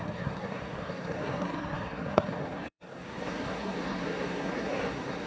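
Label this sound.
room tone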